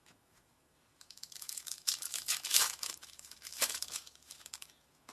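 Foil wrapper of a Bowman Chrome baseball card pack being torn open and crinkled by hand. The crackling starts about a second in, is loudest around the middle with two sharp peaks a second apart, and dies away near the end.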